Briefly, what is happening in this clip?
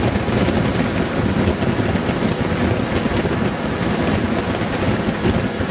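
Steady wind rush over the microphone while a Honda Gold Wing 1800 motorcycle cruises at road speed, its flat-six engine running underneath.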